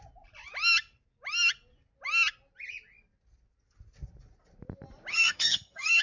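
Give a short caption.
Yellow Indian ringneck parakeet giving short, harsh calls, repeated in quick runs of two to four with pauses between runs. A few low knocks come between them.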